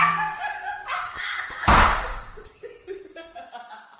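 A person laughing, with a sharp thump about two seconds in that is the loudest sound, then softer laughter trailing off.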